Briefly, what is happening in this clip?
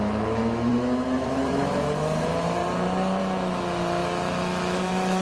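Minneapolis-Moline pulling tractor's turbocharged engine running at full power, dragging the weight-transfer sled down the track.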